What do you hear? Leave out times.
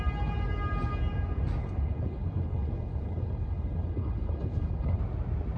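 City street traffic.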